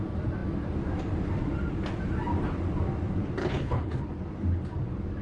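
Mild-steel economy passenger coach running along the rails at speed: a steady low rumble with a few sharp knocks from the running gear.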